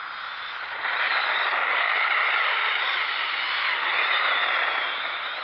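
Arrma Typhon 4S radio-controlled car driving on snow: electric motor and tyres on the snow, swelling about a second in, peaking twice and fading near the end.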